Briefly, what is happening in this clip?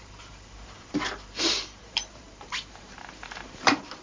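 Scattered light clicks and knocks of small objects being handled on a table.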